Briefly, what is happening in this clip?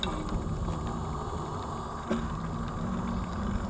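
Steady low rumble of a small vehicle rolling along a paved trail, with a faint hum that comes and goes and a few light ticks.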